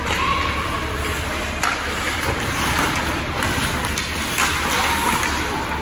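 Ice hockey play on a rink: a steady scrape of skates on the ice with scattered sharp clicks and knocks of sticks and puck, over a low arena hum.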